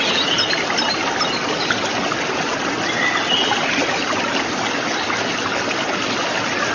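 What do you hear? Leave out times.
Steady rush of flowing water, like a stream, with small birds chirping now and then over it.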